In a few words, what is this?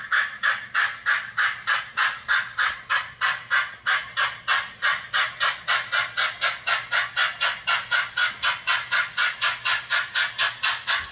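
model train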